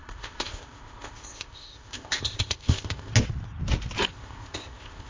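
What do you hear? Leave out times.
Knocks, cracks and scrapes of a rotted old window being pried and pulled out of its brick opening.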